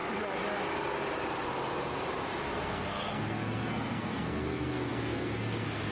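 City street traffic noise, with a vehicle engine humming steadily through the second half.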